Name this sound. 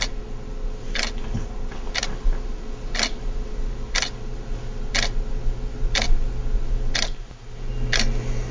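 clock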